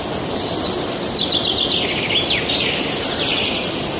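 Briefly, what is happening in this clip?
Several songbirds singing and calling at once: quick high chirps, short downward-sliding notes and rapid trills overlapping, over a faint steady hiss of forest ambience.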